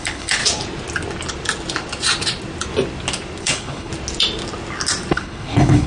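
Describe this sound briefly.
Close-up eating of snow crab legs: irregular sharp clicks and cracks of crab shell being broken and of smacking, chewing mouth sounds.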